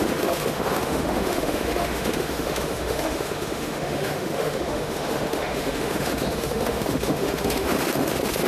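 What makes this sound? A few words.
horse hooves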